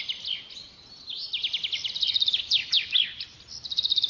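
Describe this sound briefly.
A small bird singing.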